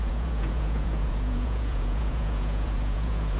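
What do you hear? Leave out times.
Excavator's diesel engine running steadily, heard from the cab, over rushing water pouring through a breached beaver dam on a concrete weir. A few short knocks come as the bucket works.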